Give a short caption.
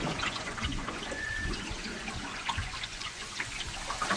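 Shallow river water trickling and lapping, with many small drips and splashes.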